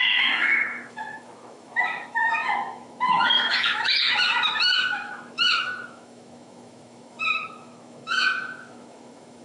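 Dog giving a run of high-pitched whines and yelps: about six separate cries with pauses between them, the longer ones early and the last two short.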